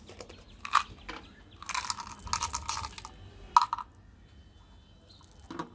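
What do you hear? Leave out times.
Plastic snack wrappers crinkling and tearing open as candy and cookie packets are unwrapped by hand, with scattered clicks and taps from packets and a small plastic candy bottle being handled.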